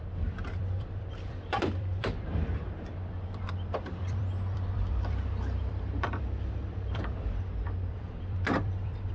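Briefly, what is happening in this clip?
Plastic retaining clips snapping loose as a car's plastic engine-bay cover panel is pulled off.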